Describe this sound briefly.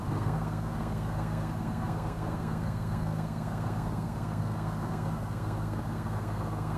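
A cabin cruiser's engine running steadily as the boat cruises slowly along a canal.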